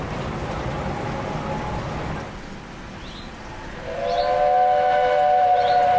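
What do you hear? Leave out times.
Steam whistle of a lake steamer sounding one long chord of several tones.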